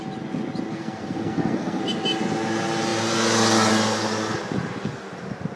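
Small gas-powered scooter engine running steadily as it rides up and past, growing louder to a peak about three and a half seconds in, then fading as it moves away.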